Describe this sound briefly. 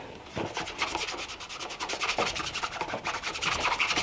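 Brisk back-and-forth rubbing strokes on a leather shoe during polishing, coming in louder spells.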